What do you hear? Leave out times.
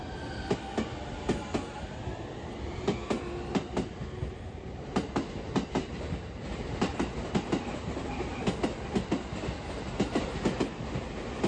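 Electric train wheels clattering over rail joints on a steel railway bridge.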